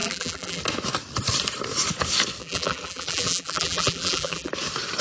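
A sheet of origami paper rustling and crackling as it is folded and creased by hand, with irregular sharp crinkles several times a second.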